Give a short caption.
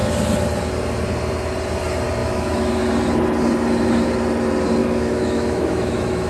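A fishing boat's engine running steadily while the boat is underway, with water rushing along the hull.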